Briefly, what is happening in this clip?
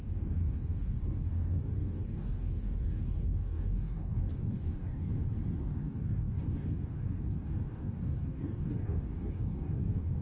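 Cabin noise of a jet airliner on its takeoff roll: the engines running at takeoff thrust over a steady low rumble from the runway, with a thin steady engine tone above it.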